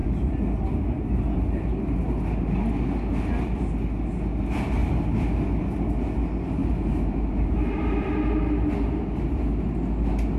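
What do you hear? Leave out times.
SEPTA Broad Street Line subway car (Kawasaki B-IV) running through the tunnel, heard from inside the car: a steady, loud rumble with a few short clicks from the wheels on the rails.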